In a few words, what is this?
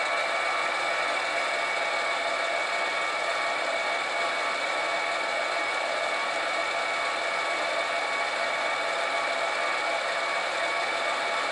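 lathe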